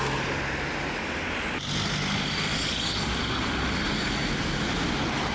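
Street traffic: car engines humming steadily with road noise as cars pass close by. About one and a half seconds in, the sound dips briefly and a slightly higher engine hum takes over.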